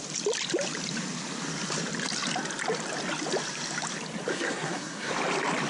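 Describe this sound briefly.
Water splashing and sloshing in irregular surges.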